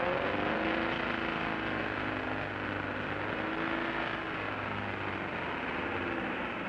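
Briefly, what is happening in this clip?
Old open touring car's engine running as the car pulls away.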